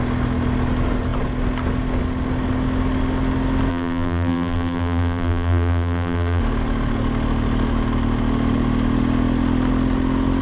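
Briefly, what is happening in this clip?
Motorcycle engine running steadily under way, with wind rush.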